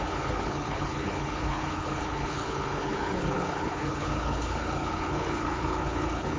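A steady mechanical hum with a low rumble, like an appliance or motor running, that grows a little stronger about halfway through.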